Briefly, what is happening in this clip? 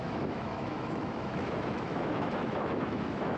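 Wind buffeting the microphone over the steady running of an open UTV driving off-road.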